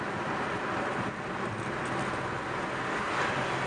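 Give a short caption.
A moving car's steady road and tyre noise, with engine hum underneath.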